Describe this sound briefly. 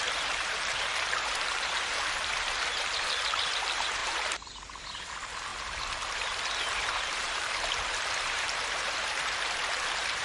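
Small forest stream splashing over a low cascade into a pool, a steady rush of water.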